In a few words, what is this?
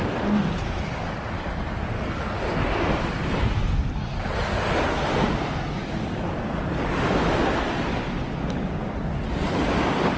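surf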